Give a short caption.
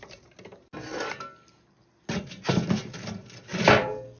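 Kitchen clatter from pots, dishes and utensils being handled: scattered light taps.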